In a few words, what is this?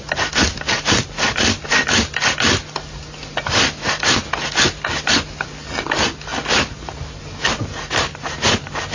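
hide rubbing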